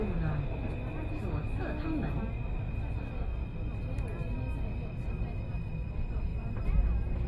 Taipei, Taiwan - Take the MRT